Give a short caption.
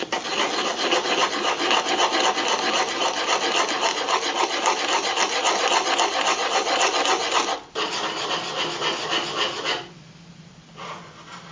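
A spoon stirring flour-and-milk batter in a bowl, scraping the bowl's sides in quick repeated strokes.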